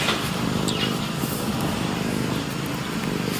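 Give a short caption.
Tabby kitten purring close to the microphone, a steady low rumble.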